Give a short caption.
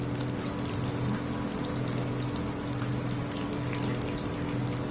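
Ivy gourd slices deep-frying in hot oil in an iron kadai: a steady sizzle with fine, continuous crackling. A steady hum runs underneath.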